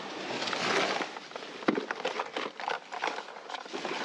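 Fishing tackle being handled: a plastic lure box and a fabric bag rummaged through, giving crackly rustling, then a run of short sharp clicks and knocks from about two seconds in as line is pulled out.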